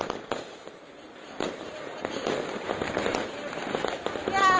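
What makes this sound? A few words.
fireworks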